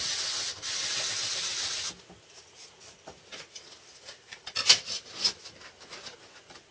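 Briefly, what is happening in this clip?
A small wooden block rubbed on a sheet of sandpaper laid flat on the bench.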